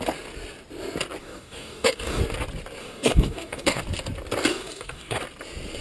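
Loose, broken rock crunching, scraping and clattering under a climber's boots and hands while scrambling up a steep scree-filled rock chimney: irregular knocks and scrapes, the loudest about three and a half seconds in.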